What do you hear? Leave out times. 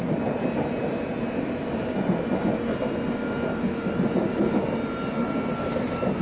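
London Underground S8 Stock train running at speed, heard from inside the carriage.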